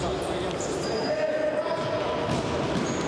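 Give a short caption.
Futsal play on a sports hall court: the ball being kicked and bouncing off the floor, and players' trainers squeaking briefly on the court again and again.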